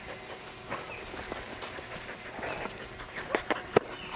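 Outdoor pen ambience: a steady hiss with a few faint short calls, and three sharp clicks close together near the end.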